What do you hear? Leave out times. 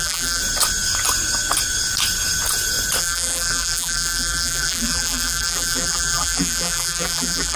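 Close-up eating sounds of a person chewing rice and fish curry with bamboo shoots: wet chewing and lip smacks with frequent sharp mouth clicks.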